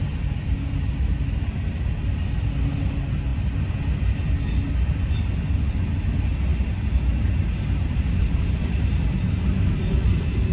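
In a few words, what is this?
freight train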